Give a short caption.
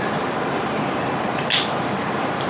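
Close-up eating sounds: fingers mashing and mixing rice with curry on a steel plate, with chewing and mouth smacks.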